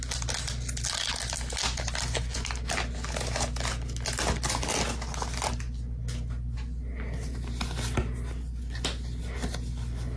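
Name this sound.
foil wrapper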